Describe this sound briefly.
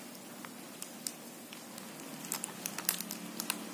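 Clear plastic packing tape and cardboard crinkling and rustling under the hands, with many scattered small clicks and taps.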